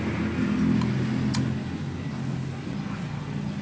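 A low motor-like hum that fades over a few seconds, with one sharp click about one and a half seconds in.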